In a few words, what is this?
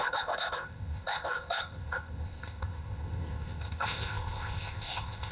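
squeaky toy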